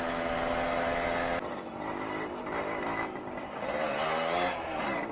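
Motorcycle engine running under steady throttle while riding. About one and a half seconds in, the sound drops and eases, and near the end the engine note dips and rises again as the throttle changes.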